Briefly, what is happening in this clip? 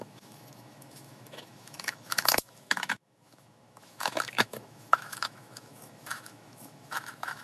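Dry seeds and grain mix being scooped out of clear plastic lidded containers and poured into ceramic bowls.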